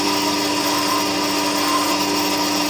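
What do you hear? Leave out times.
Wood lathe running steadily while a turning chisel scrapes and cuts along a spinning bird cherry spindle, the cutting noise over the lathe's motor hum.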